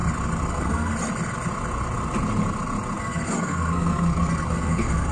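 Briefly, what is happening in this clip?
Desktop diode laser engraver running while it dot-engraves a cracker: a steady mechanical hum from the machine.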